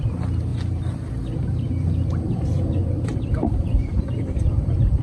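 Ducks on the water calling faintly, with one short, sharper call about three seconds in, over a low steady rumble.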